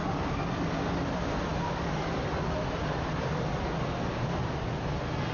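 Star Ferry running its engine against the pier, a steady low rumble with the churn of its propeller wash, over an even hiss of harbour noise.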